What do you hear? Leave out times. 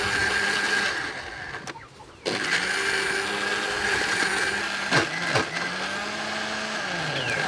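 Panasonic blender motor running, chopping pandan leaves in water. A few knocks come first.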